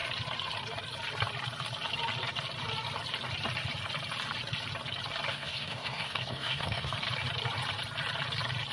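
Batter-coated chicken leg pieces deep-frying in hot oil: a steady sizzle with fine crackling.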